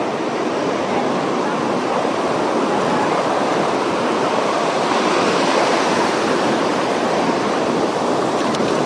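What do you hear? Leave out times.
Ocean surf breaking and washing up on a beach: a steady rush of waves that slowly swells and eases.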